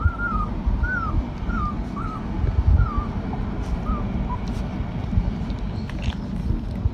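Rottweiler puppy whimpering while nursing: about six short, high squeaks in the first four seconds, each one arching up and then dropping in pitch, over a steady low rustle from the litter.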